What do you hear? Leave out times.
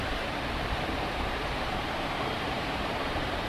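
Steady background rumble and hiss.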